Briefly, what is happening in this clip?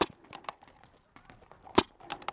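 Paintball game: sharp cracks of paintball markers firing and of paintballs striking the plastic barrel bunkers, scattered at irregular intervals.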